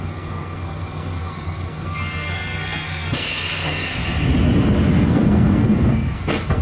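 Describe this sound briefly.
Toyama Chiho Railway 14760-series electric train standing at the platform with a steady low hum.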